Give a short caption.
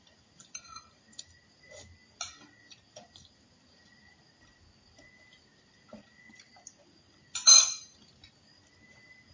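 A metal spoon clinking against a glass jar of chili garlic as it is scooped out.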